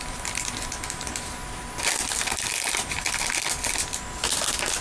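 Small plastic sweet packet crinkling as it is handled in the hands, in irregular crackles with a denser burst of crinkling about two seconds in.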